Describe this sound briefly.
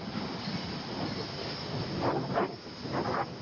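Wind buffeting the microphone: a rumbling hiss that swells and dips in uneven gusts.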